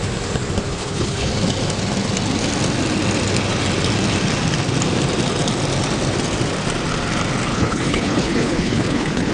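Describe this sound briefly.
OO gauge model freight train running, hauled by a Heljan Class 33 model diesel locomotive.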